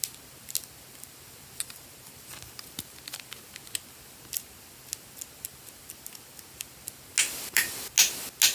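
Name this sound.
slime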